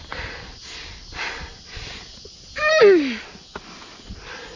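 A woman's hard, nervous breathing from the exertion of a steep climb, a rapid series of breaths, with a short groan falling in pitch about two and a half seconds in.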